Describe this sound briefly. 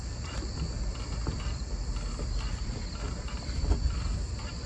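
Vinyl stencil being peeled off a vehicle's glass window by hand with a paper towel: scattered faint crackles, clicks and rustles.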